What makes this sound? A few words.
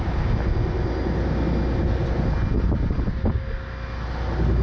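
engine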